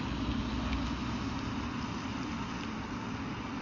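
An electric Tesla Model 3 driving away, its tyres rolling on asphalt, with no engine sound. The noise is steady and slowly fades as the car recedes.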